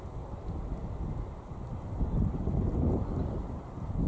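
Wind buffeting the camera microphone: an uneven low rumble in gusts, swelling about two seconds in.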